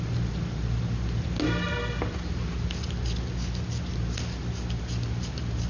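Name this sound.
glue stick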